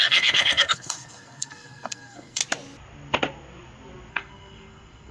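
A rapid pulsing burst about a second and a half long, then a few sharp, widely spaced slaps of palms clapping and patting together.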